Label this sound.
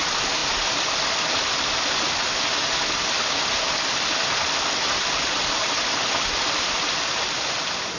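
ambience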